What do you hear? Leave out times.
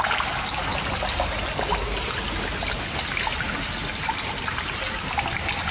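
Water trickling steadily.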